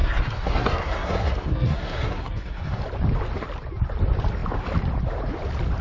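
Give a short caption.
Water splashing and sloshing around a board on the sea.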